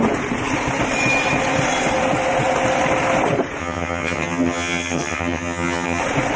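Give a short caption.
Log debarking machine running, its ridged steel rollers turning a wooden post and stripping the bark. A steady mechanical rumble.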